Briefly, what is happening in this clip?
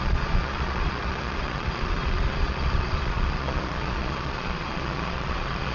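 Steady outdoor background rumble and hiss.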